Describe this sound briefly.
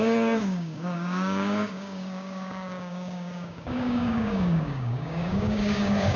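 Ford Escort Mk2 rally car engines revving hard and changing gear, the pitch rising and falling with the throttle, as several cars in turn take corners at racing speed.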